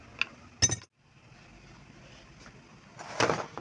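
Two light metal clinks of a screwdriver against a sewing machine's cast-iron hand wheel and stop-motion knob, then a short rustle of handling about three seconds in.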